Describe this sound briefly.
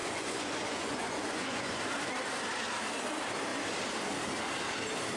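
BNSF intermodal freight train cars loaded with truck trailers rolling past: a steady, loud noise of steel wheels on the rails.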